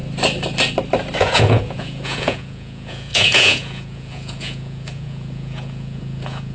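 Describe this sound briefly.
Electric sheet-metal shears cutting aluminum sheet in short runs, with a steady hum underneath.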